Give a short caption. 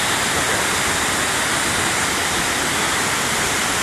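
A tall waterfall pouring down into its pool: a steady, even rush of falling water.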